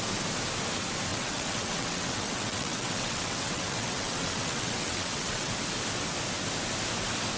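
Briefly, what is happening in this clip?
Steady noise of a large waterfall: the Nile pouring through the gorge at Murchison Falls, with no change in level throughout.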